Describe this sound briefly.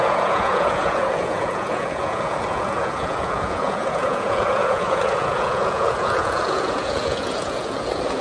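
Ride-on miniature steeple-cab locomotive running steadily along the track, heard from on board: a continuous rolling rumble of wheels on rail with drive noise.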